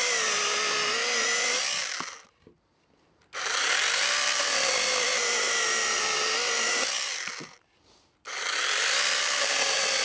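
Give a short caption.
Hychika CS18D 18 V brushless cordless mini chainsaw cutting through 3-inch round logs: four runs of its whining motor and chain.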